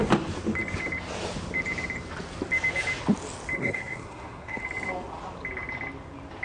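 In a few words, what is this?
car chime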